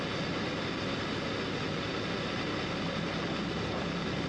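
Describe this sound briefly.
Diesel engine of a semi-truck idling steadily, heard from inside the cab.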